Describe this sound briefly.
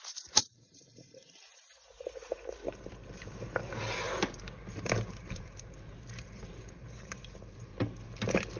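A slotted plastic spatula stirs and turns cooked goat meat in its broth in a nonstick multicooker pot: irregular clacks and knocks against the pot, with wet, liquid sounds.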